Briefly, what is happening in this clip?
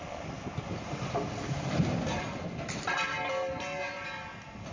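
Diesel engines of heavy-duty rotator tow trucks running steadily.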